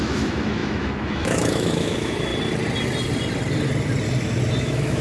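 The Simpson diesel engine of a Captain 250 DI mini tractor idling steadily, a low even hum.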